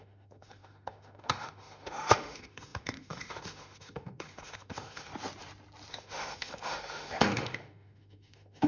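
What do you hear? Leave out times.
Unboxing a power strip: rustling, crinkling and tearing of the cardboard box and the strip's wrapping sleeve.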